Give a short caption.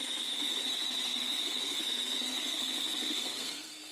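Festool C18 brushless 18 V cordless drill driver on speed 1, boring into a wooden block with a 35 mm Forstner bit.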